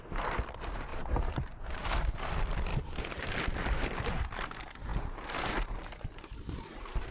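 Large cardboard box and the plastic packaging inside it being rustled and crinkled: loud, irregular crackling and scraping.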